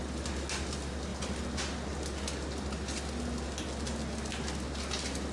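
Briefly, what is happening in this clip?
Skewered eel sizzling on a grill, a steady hiss broken by irregular crackles and pops, over a steady low hum.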